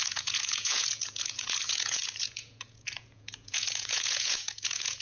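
Plastic ice cream wrapper crinkling and crackling as it is handled and torn open by hand, with a pause of about a second midway.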